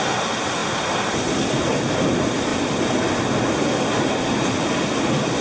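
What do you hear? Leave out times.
Steady rush of water and spray as an IMOCA ocean-racing monohull sails fast through rough seas, with water sheeting over the coachroof window.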